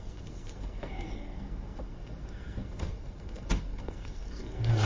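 Scattered clicks and knocks of parts being handled as pieces are slotted into a 3D printer's frame, with the loudest knock about five seconds in.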